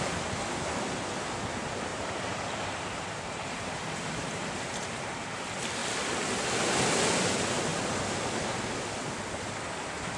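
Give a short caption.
Wind blowing across the microphone.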